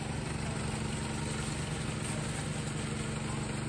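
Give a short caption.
Small petrol engine on a home-built radio-controlled lawn mower running at a steady speed while the mower drives about.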